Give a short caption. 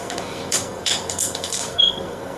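A run of light clicks and taps from small hard objects being handled.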